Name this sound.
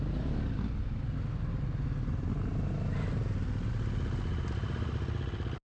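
motorcycle engine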